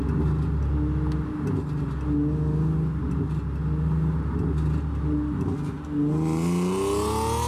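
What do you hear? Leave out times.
Car engines pulling hard at full throttle in a rolling race.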